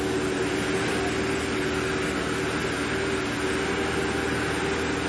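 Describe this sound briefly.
An engine running steadily with a constant drone.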